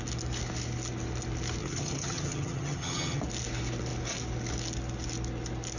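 Soft rustling and light taps of a paper towel being pressed and rubbed with fingertips over a glued piece of cardstock, over a steady low hum.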